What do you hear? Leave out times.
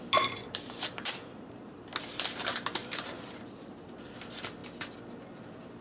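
Paper microwave-popcorn bag rustling as its unpopped kernels and block of oily flavoring are shaken out into a metal pot, with scattered clicks and clinks of kernels hitting the pot.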